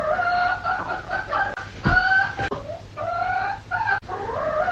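Hens clucking, a run of drawn-out calls with short breaks between them.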